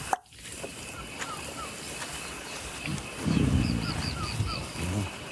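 Tropical outdoor ambience: a steady high insect drone with birds chirping in short repeated notes. About halfway through comes a low, drawn-out rumbling vocal sound lasting around two seconds, the loudest thing here.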